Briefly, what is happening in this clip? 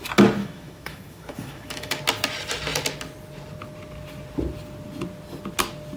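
Handling noises of a Nokia 918 mobile phone's plastic body on a wooden table.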